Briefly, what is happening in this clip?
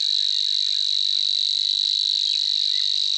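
Savi's warbler reeling.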